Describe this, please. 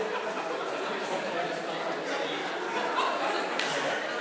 Crowd laugh for Long time
Crowd, laugh, laughter